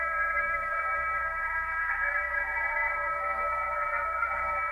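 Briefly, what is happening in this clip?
Receiver audio of about a dozen BPSK-31 digital-mode signals sharing the 20 m PSK calling frequency: many steady tones at different pitches sounding together, mid to high, with a low hum underneath.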